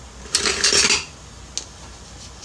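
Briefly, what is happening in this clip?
A plastic mixing bowl being handled and sticky bread dough worked with a wooden spoon: scattered light knocks, clicks and scrapes.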